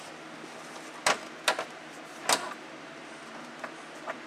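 Sharp hard-plastic knocks and clicks from Ford Crown Victoria dashboard trim being handled: three loud knocks in the middle, then three lighter clicks near the end, over a steady hum.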